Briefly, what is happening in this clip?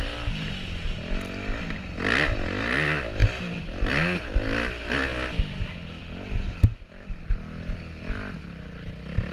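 Motocross bike engine revving up and down again and again as the rider opens and shuts the throttle around the track, heard from the rider's helmet. Frequent sharp knocks run through it.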